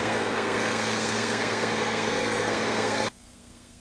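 Military truck running as it drives away: a steady, even engine hum over hiss, with no distinct chain clatter. The sound cuts off abruptly a little over three seconds in.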